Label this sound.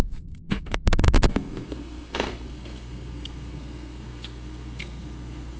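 burp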